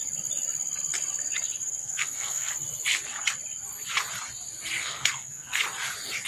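Steady high-pitched insect chorus, with short sharp chirps breaking in at irregular intervals, roughly every half second.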